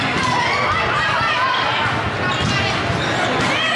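Indoor volleyball rally: the ball being set and hit, with many voices of players and spectators calling out, echoing in a large gymnasium.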